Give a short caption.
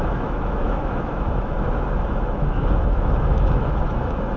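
Car cruising steadily at about 30 mph, heard from inside the cabin: a steady rush of road and tyre noise with the engine running underneath.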